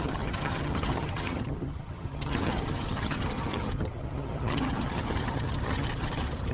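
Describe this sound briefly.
Mountain bike riding fast down a dirt trail strewn with dry leaves: constant wind buffeting on the microphone mixed with tyre noise and the rattling clatter of the bike over bumps.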